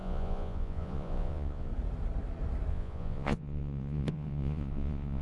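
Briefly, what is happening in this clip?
Yamaha Tracer 900 GT's three-cylinder engine through an aftermarket Roads Italia Thunder Carbon exhaust, accelerating hard: the pitch climbs and drops back with each of several gear changes.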